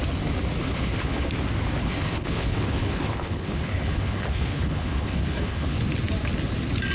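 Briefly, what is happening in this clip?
Marinated chicken pakodi pieces deep-frying in a kadai of hot oil.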